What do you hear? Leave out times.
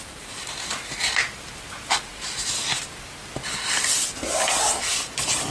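A sheet of printing paper being folded in half and creased by hand on a tabletop: faint rustling and a few light taps.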